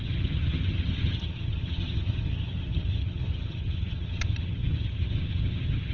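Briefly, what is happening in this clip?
Steady rush of riding wind on the microphone of a camera on a moving motorcycle, over a low rumble of the bike running at speed.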